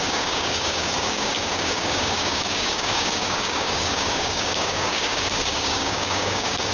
Krnjevo 900, Rijeka, rain in building corridor
Rain, building corridor @ Krnjevo 900 complex (of neo futuristic buildings:-)
recording setup: M/S (Sony stereo condenser via Sony MD @ 44100KHz 16Bit
18 November 2002, 20:40